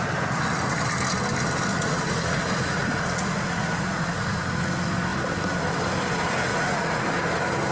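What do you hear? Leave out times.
McCormick MC105 tractor's diesel engine running steadily under load while pulling a rotary hay tedder through cut hay.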